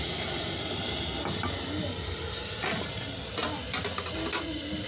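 About half a dozen sharp clinks and knocks of plates, bowls and a wooden spoon being handled, over a steady background hiss.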